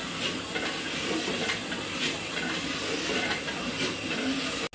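Steady roar of a burner on high flame under a large aluminium cooking pot, with a metal ladle churning and scraping thick haleem in regular strokes. The sound cuts out abruptly near the end.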